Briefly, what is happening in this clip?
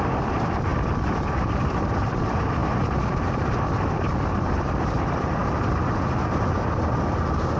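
Motorcycle riding at a steady speed: engine and road noise without a break, with a steady high whine, inside an enclosed wooden covered bridge.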